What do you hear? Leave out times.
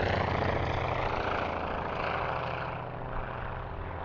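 Propeller aircraft flying past.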